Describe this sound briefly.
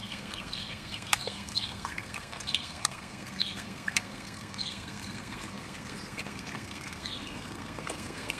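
Boston terrier snapping and lapping at the surface of a koi pond, making many small splashes and slurps of water.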